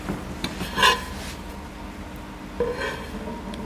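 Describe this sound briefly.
Kitchen handling sounds: a few short scrapes and knocks as a metal roasting pan and utensils are moved and set down.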